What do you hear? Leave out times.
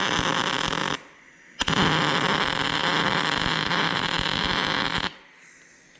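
MIG welder arcing on the spider gears of a Land Rover rear differential in seven runs of steady crackle, each broken by a short pause. The gears are being welded solid to lock the rear diff.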